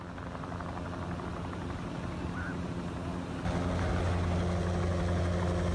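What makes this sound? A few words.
helicopter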